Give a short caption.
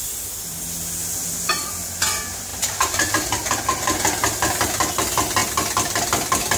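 Hot iron griddle hissing steadily.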